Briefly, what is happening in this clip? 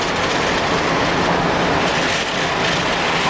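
Steady road noise of a moving car heard from inside the cabin: a continuous rush of tyres and engine.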